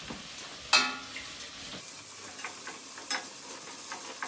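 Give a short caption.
A spoon stirring drained macaroni in a stainless steel pot: soft scraping with many small clicks against the pot.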